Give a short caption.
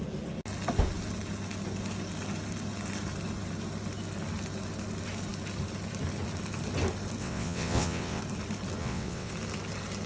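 Shredded chicken in cream sauce sizzling in a frying pan while being stirred, a steady hiss with a few knocks of the utensil against the pan.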